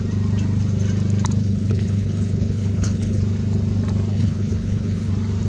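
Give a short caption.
A steady low mechanical hum, with a few faint scattered clicks.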